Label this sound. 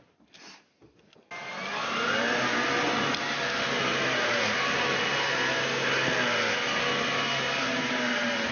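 vacuum cleaner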